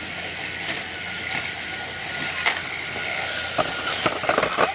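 Battery-powered TrackMaster toy train motor whirring steadily as the engine runs along plastic track. Several sharp plastic clicks and clacks come in the last second or so.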